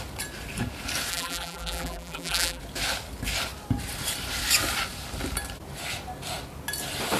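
Silicone spatula stirring sugar-coated chopped strawberries and raspberries in a ceramic bowl: a run of scraping, squishing strokes about two a second, with a few sharp taps of the spatula against the bowl.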